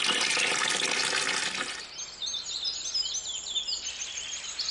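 A rush of water, like water poured or sprayed, for about two seconds. It gives way to birds twittering: many quick, high chirps.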